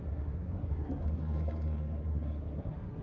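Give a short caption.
Steady low rumble of pickup push trucks and race cars rolling slowly across the salt flat, with a faint engine hum.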